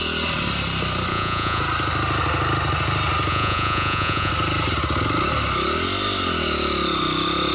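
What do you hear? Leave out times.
Honda CRF250R's single-cylinder four-stroke engine running throughout, its revs rising and falling again and again as the throttle is worked.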